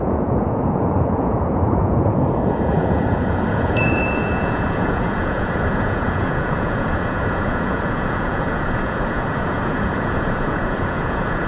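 Steady rushing of a waterfall, turning brighter and fuller about two seconds in. About four seconds in comes a single short, high, bell-like ding.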